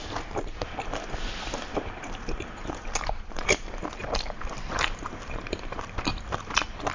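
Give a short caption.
Close-miked eating of pan-fried dumplings: bites, wet chewing and a steady run of sharp mouth clicks and smacks.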